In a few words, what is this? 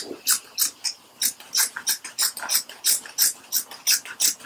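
scissors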